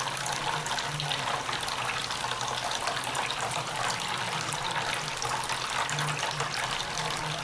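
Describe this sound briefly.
Tabletop water fountain running: a thin stream of water pours steadily from a spout into a water-filled bowl, a continuous trickling splash that stays even throughout.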